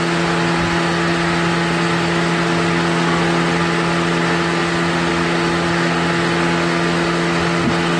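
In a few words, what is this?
hum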